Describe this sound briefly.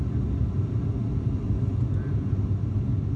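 Steady low rumble of a jet airliner's cabin in flight: engine and airflow noise, unchanging throughout.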